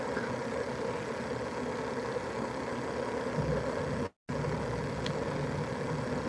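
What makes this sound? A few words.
ventilation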